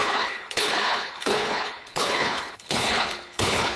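A 2011 MacBook Pro laptop banged hard and repeatedly on a wooden table, about six loud bangs, evenly spaced about two-thirds of a second apart, each with a short ring after it. It is being knocked to shake loose a credit card stuck in it.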